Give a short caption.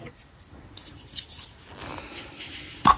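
Plastic Minnie Mouse toy tea-set pieces being handled: cups, spoons and saucers clicking and tapping against each other in scattered sharp knocks.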